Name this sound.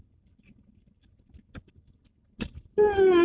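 chewing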